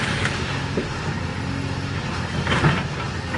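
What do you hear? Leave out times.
Caterpillar excavator's diesel engine running steadily as its bucket pounds the wrecked house down into the basement.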